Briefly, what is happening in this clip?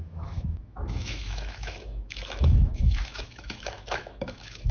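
Slime and a squishy toy being squeezed and kneaded by hand: crackling, popping clicks.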